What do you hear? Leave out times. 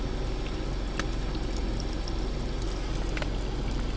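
Steady low rumble inside a parked car's cabin, with scattered small clicks and handling noises.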